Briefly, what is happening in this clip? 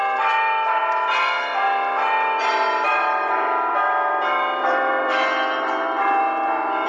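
Church bells pealing: several bells struck over and over, their tones overlapping in one continuous ring. The ringing follows a church service's closing blessing.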